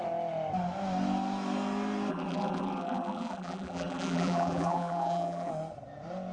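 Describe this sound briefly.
Citroën C2 rally car's engine revving hard on a gravel stage, its pitch climbing and dropping again and again through gear changes and lifts off the throttle, with tyres working on the loose gravel. The sound changes abruptly several times as separate passes follow one another.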